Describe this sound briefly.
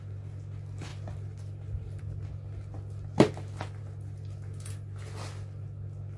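A plastic-wrapped mail parcel being handled and set down.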